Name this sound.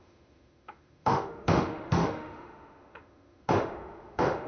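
hammer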